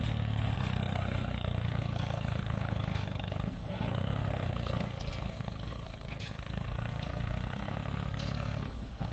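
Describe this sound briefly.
Miniature model tractor running steadily with an engine-like drone and a low hum.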